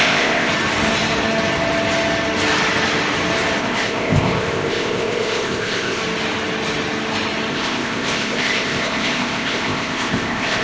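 Fully automatic hydraulic horizontal waste-paper baler and its feed conveyor running: a steady machine hum with several held tones over an even noise.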